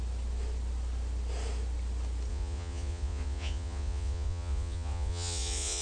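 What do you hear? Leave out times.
A man eating stir-fried udon noodles close to the microphone, with small chewing sounds throughout.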